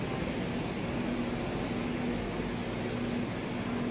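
Steady mechanical drone and hiss from an air-conditioned passenger train's coaches, with a faint hum that comes and goes.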